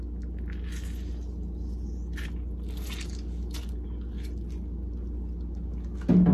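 A fresh lemon half squeezed by hand over a pan, with faint, scattered squishing and crackling of the pulp and rind. A steady low hum runs underneath, and a brief, louder thud comes near the end.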